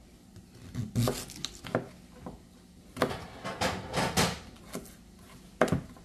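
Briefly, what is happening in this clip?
Kitchen knife chopping peeled turnip on a plastic cutting board: irregular sharp knocks of the blade against the board, sometimes in quick runs, with short pauses between.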